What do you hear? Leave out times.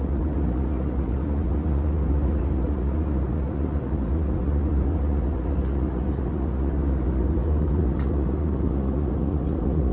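Steady cabin noise of an Airbus A321-231 in cruise, heard from a window seat: the drone of its IAE V2500 engines and airflow over the fuselage, with a low rumble.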